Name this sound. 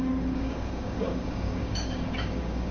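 fork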